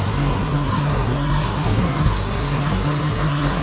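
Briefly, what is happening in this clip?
Steady low mechanical hum, engine-like, with a faint constant whine above it.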